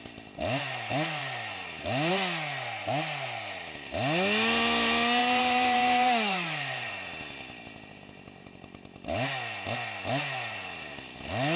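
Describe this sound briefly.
Two-stroke chainsaw in a tree climber's hands, revved again and again.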